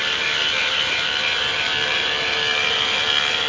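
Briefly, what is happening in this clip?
A K'nex ball lift's motor and plastic gears running steadily.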